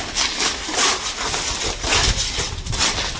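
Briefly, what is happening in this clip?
Hand trowels scraping and turning a wet concrete mix on a steel sheet: a busy run of irregular scrapes and taps, two trowels working at once.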